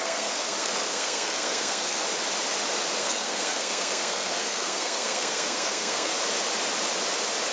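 Mountain stream pouring over rapids and a small waterfall into a rock pool: a steady, even rush of water.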